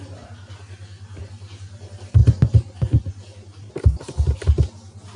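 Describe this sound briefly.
Computer keyboard typing in several short bursts of keystrokes, with pauses between them.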